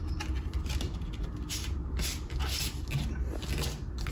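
Hands handling a CD and its cardboard gatefold case: a run of short rubbing and scraping sounds of disc and card, loudest about two to three seconds in.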